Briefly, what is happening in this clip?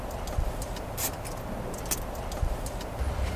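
Clicks and a snap from work under a pickup truck's dashboard.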